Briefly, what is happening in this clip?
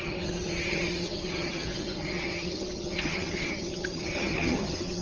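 Insect chorus.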